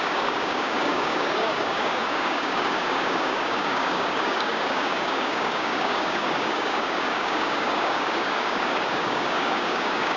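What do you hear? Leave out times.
Fast-running, rocky river rushing over stones.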